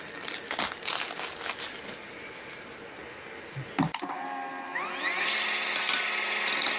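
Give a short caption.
A glass bowl thumps down and plastic cling film crinkles as it is handled.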